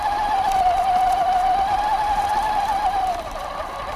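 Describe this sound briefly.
Electric motor of a Traxxas Stampede 4x4 RC truck whining as it drives, its pitch rising and falling with the throttle.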